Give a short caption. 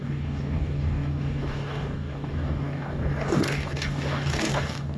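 Steady low hum of a fishing boat's motor.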